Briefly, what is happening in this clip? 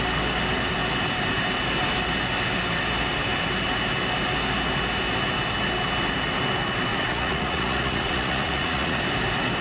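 Jet engine noise from a stationary airliner: a steady, unbroken roar with a constant high whine over it.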